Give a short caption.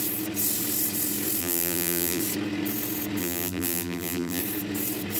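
Wood lathe motor humming steadily while folded sandpaper hisses against a spinning mahogany disc. The hiss comes and goes as the paper is pressed and lifted.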